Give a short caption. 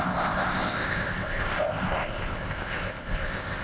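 Mountain bike rolling along a tarmac lane: wind buffeting the microphone over steady tyre and road rumble, with a few short knocks and rattles from the bike.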